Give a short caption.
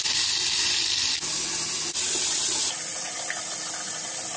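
Water running from a tap into a sink.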